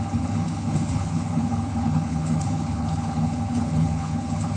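Steady low hum with a thin, constant whine above it, and a few faint, scattered clicks from working a computer's mouse and keys.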